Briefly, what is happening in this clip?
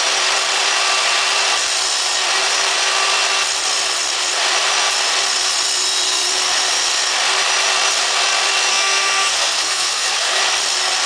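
A 9-inch angle grinder runs steadily with its abrasive wheel grinding the welded-up end of a hardened-steel snowmobile drive shaft, which turns in bearings, bringing it back down to size. It makes a constant whine over a harsh hiss.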